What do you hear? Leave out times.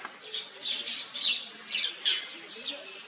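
Birds chirping: many short, high calls in quick succession, one after another.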